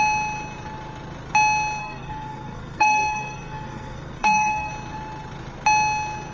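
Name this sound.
crossing bell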